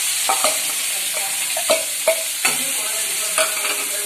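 Chopped onion sizzling steadily as it hits hot oil and butter in an aluminium kadhai and is stirred with a steel spatula. Several sharp metal clinks of the utensils against the pan come at irregular moments.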